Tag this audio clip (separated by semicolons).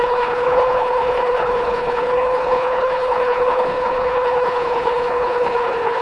actuator; electric; jack; lift; load; motor; strain; winch